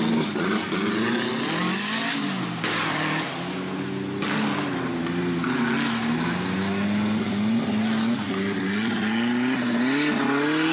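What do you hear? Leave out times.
Off-road competition buggy's engine revving hard under load, its pitch rising and falling repeatedly as the throttle is worked in deep mud.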